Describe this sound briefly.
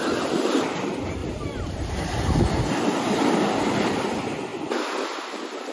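Small waves washing up and breaking on a sandy shore.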